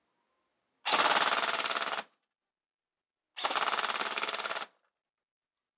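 Airsoft CTW electric rifle, driven by a custom hand-wound motor on an 11.1 V LiPo, firing two full-auto bursts of rapid shots, each a little over a second long, with a short pause between them.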